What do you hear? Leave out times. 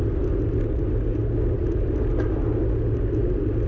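Steady, loud rumble of wind buffeting a handlebar-mounted camera's microphone as a bicycle rides at speed, with road noise beneath.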